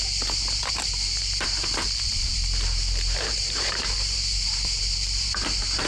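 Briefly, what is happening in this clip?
Rustling and scattered clicks as items are pulled out of a nylon backpack.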